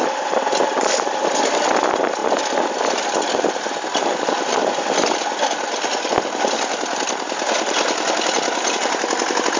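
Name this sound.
motorcycle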